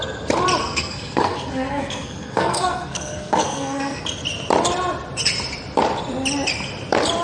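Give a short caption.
Tennis rally on a hard court.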